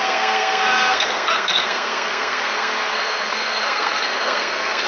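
Steady industrial factory noise, with a few sharp metallic clinks about one and a half seconds in.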